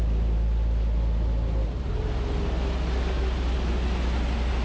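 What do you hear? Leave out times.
A fishing boat's engines running steadily under way: a deep, constant rumble with a whining tone that shifts pitch a couple of times.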